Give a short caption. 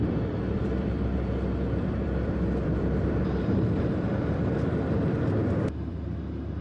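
A car driving along a road.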